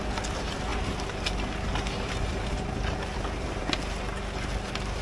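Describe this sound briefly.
Vintage tractor engine running steadily under load while pulling a mounted plough, with scattered sharp clicks and knocks from the plough working through the soil. Wind rumbles on the microphone.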